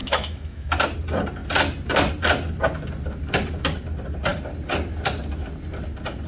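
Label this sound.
hand tool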